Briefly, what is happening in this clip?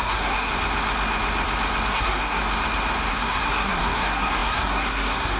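Caterpillar D7F dozer's diesel engine running steadily.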